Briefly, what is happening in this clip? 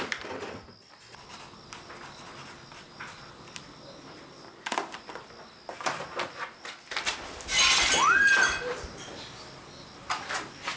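Small objects being handled on a table.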